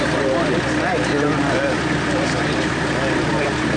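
Several voices talking and greeting over the steady low hum of an idling minibus engine.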